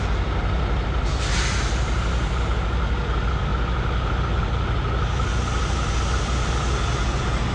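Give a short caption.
Semi truck's diesel engine running as the tractor-trailer creeps along at low speed, a steady low rumble.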